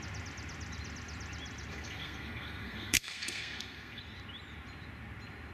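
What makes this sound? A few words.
rifle shot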